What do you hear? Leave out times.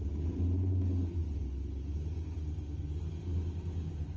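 Car engine running with a low rumble whose loudness swells and eases several times.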